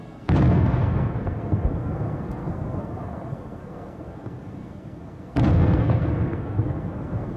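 Two aerial firework shells bursting, about five seconds apart, each a sudden loud bang that dies away slowly over several seconds.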